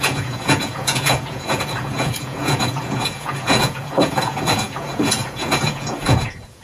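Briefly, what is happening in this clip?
A Miele W 426 front-loading washing machine tumbling its wash: the drum motor hums steadily under soft, irregular knocks and rubbing from the laundry turning in the drum.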